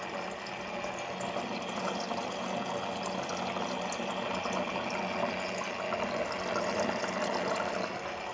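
Small submersible pump running in the plastic-bottle reservoir of a DIY water cooling loop, water bubbling and trickling as it circulates through the tubing, over a steady low hum.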